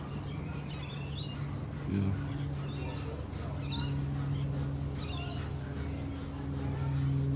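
Scattered short, high bird chirps, about five brief calls, over a steady low hum.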